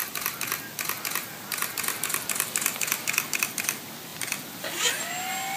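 A rapid, irregular run of light clicks over the first four seconds. About five seconds in, the electric motor of a radio-controlled model aircraft spools up: a rising whine that levels off into a steady tone.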